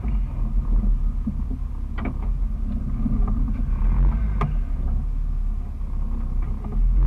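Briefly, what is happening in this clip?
2001 Jeep Wrangler TJ's 4.0-litre inline-six running loud and low at crawling trail speed through an exhaust with the muffler removed (muffler-back delete). A few sharp knocks come through now and then over the steady rumble.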